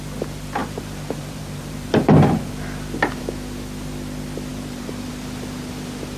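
A door thumps shut about two seconds in, with a few fainter clicks and taps before and after, over a steady low hum.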